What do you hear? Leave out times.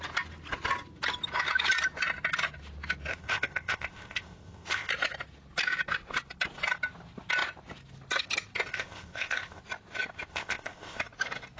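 Steel adjustable wrenches clinking and scraping against the steel flighting of an auger bit as its bent ears are levered back into shape: irregular sharp metallic clicks and knocks throughout.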